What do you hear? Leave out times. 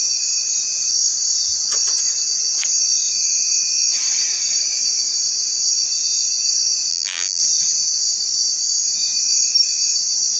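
Night insect chorus: a steady high-pitched trilling.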